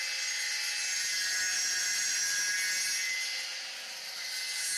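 Homemade wood copying machine running: its cutting disc, driven by a 380 V, 1.1 kW electric motor at about 5000–5600 rpm, gives a steady high whine and hiss. The level dips briefly about four seconds in.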